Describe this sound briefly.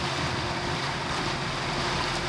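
Motorboat engines running steadily under way, a low even hum, with the rush of the churning wake.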